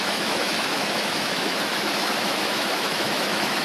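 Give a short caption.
Shallow rocky river rushing steadily over and between stones in small rapids.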